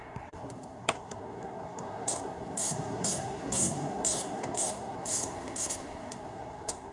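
Hand ratchet clicking in short bursts, about two a second, as the T45 Torx drain plug is backed out of the automatic transmission pan, with a louder burst near the end.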